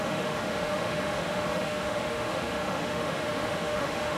вулиця Поштова, Костянтинівка, Донецька область, Украина - Звуки работы кондитерской фабрики КОНТИ
Вечерняя улица, вторая смена на Конти, работа фабрики